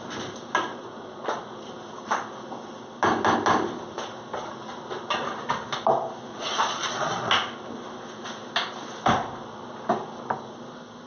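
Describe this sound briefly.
Wooden spoon stirring vegetable chunks in a metal pot, knocking and scraping against its sides in irregular clacks.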